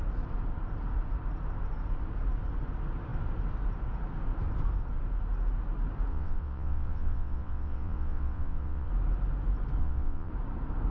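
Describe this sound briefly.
Car pulling away from a standstill and driving on.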